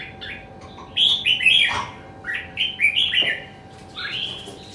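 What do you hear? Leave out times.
Red-whiskered bulbul singing.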